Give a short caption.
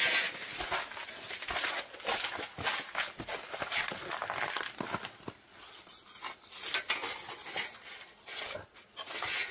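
Close handling noise: irregular rustling and scraping with many light clinks and knocks, as a burbot is handled and laid along a measuring board on snow.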